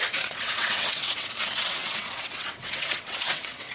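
Inflated dark brown 160 latex twisting balloons rubbing against each other and the hands as they are handled and joined together: a dense, crackly rustle.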